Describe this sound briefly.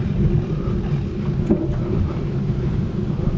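Mountain bike rolling over a bumpy dirt track at about 13 to 15 km/h, heard from a camera on the rider: a steady low rumble of tyres and wind on the microphone, with frequent short rattles and knocks from the bike over the bumps.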